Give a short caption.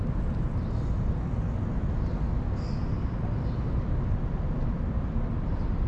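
Steady city street traffic noise from cars passing along a downtown road.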